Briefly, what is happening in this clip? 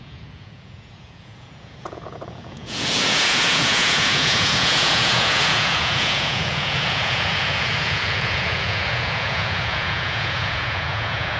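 Boeing 737-800 jet airliner landing.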